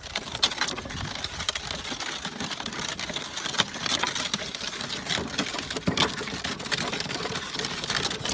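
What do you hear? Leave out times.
Small wooden ram-drawn cart rolling along a dirt road, its solid wooden wheels and axle rattling and knocking continuously with a dense run of clicks.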